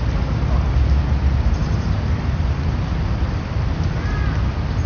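Steady splashing and trickling of a small fountain jet falling back into a stone basin's pool, over a low rumble.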